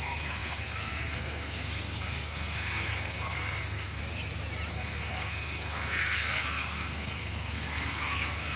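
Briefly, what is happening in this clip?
Insects chirring in a steady high-pitched chorus that pulses evenly, with faint, scattered animal calls here and there.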